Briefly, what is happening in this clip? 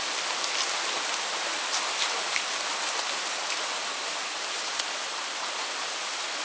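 Steady hiss with many light ticks and crackles scattered through it; no distinct bird calls stand out.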